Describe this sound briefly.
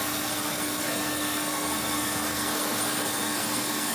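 MultiCam MG Series CNC router running with its dust extraction: a steady tone over an even rushing noise, as the router head travels over a plywood sheet.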